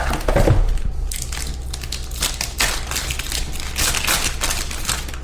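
Foil trading-card pack wrappers crinkling as the packs are handled and torn open, with cards shuffled out between them. The noise comes in dense, irregular crackles and rustles.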